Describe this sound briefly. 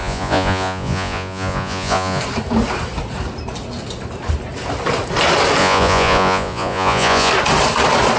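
Footsteps and handling noises of a person walking in through a doorway with a reusable shopping tote.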